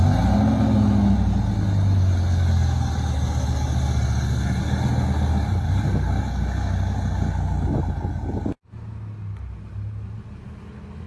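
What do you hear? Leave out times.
Restomod 1960s Dodge Charger V8 engines running in two clips.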